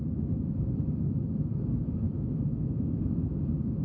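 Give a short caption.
Steady cabin noise of a jet airliner climbing after takeoff: a deep, even rumble of engines and rushing air with a faint steady hum on top.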